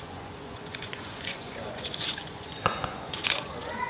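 A few faint crackles and light clicks as a knife and fork press into the crisp skin of a pan-fried kingfish fillet in a ceramic bowl.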